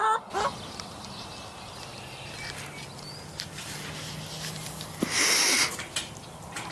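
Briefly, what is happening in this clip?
Farmyard fowl calling.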